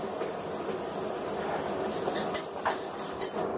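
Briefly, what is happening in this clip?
Dishes and cutlery clinking and clattering over a steady background hiss of kitchen noise.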